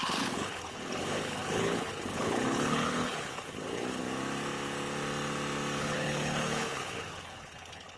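BMW airhead flat-twin motorcycle engine running and being revved. It is blipped up and down a few times, held at raised revs for about two seconds, then drops back toward idle. This is a charging-system test after fitting a new integrated regulator/rectifier, with the charging reaching about 14 volts.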